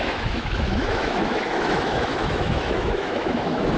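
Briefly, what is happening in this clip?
Sea waves washing against shore rocks, with wind on the microphone.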